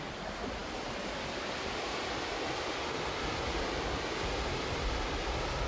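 Steady rush of flowing water from a mountain stream, with wind rumbling on the microphone.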